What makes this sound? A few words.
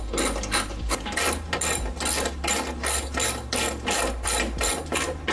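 ratchet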